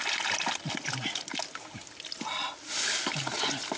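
Hands digging and scooping through thick wet mud and shallow water: a quick run of squelches, sucking pops and small splashes.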